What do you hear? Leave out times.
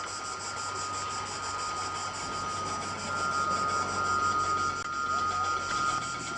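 Electric station bell ringing continuously at a railway passing point, a steady metallic ringing that does not break. Such a bell warns of an approaching train.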